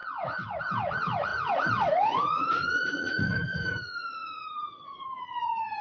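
Emergency-vehicle siren, first in fast yelp sweeps of about three a second, then switching about one and a half seconds in to a slow wail that rises and then falls steadily.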